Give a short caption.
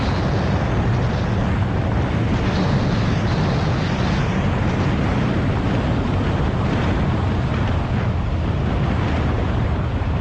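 Wind rushing hard over the microphone of a 2014 Yamaha FZ-09 motorcycle on the move, with the bike's three-cylinder engine running steadily underneath.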